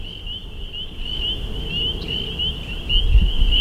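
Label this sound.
frog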